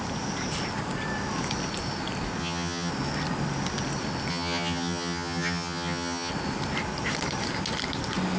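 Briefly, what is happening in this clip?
A cat biting and chewing a treat taken from a hand, with a few sharp little clicks scattered through it.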